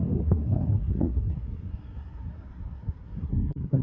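Wind buffeting the microphone in gusts: a low rumble for about the first second and a half, easing, then rising again near the end.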